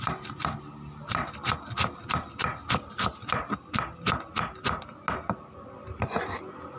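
Food being chopped on a board: a quick run of sharp strikes, about three a second, that stops near the end with one last strike and a short rustle.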